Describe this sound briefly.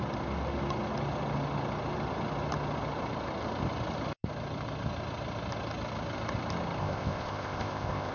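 Nissan Qashqai dCi diesel engine idling steadily, heard from outside the car.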